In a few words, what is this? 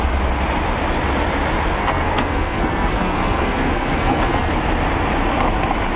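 traffic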